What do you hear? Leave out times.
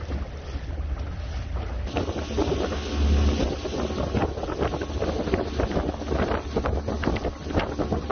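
A motorboat's engine running steadily under way, with wind buffeting the microphone.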